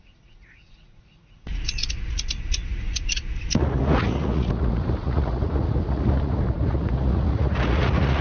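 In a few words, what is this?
wind noise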